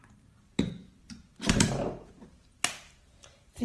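Handling sounds of a small plastic bottle of vitamin E oil and a plastic dropper over a glass: a few sharp plastic clicks spaced about a second apart, with one louder rustling handling noise near the middle.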